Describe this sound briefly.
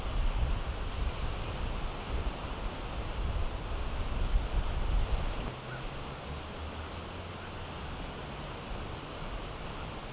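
Small Great Lakes waves breaking and washing in, with gusty wind buffeting the microphone in a heavy low rumble.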